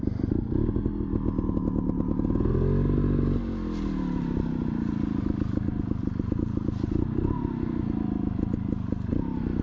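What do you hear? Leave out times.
Dirt bike engine ridden slowly over rough trail, its revs rising and falling again and again as the throttle is blipped and rolled off, with scattered clattering knocks from the bike over rocks and roots.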